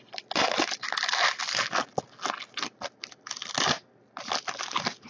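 Trading-card pack wrapper being torn open and crinkled by hand, in irregular crackling bursts with short pauses between them.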